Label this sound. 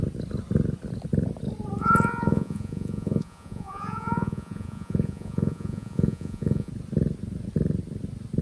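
cat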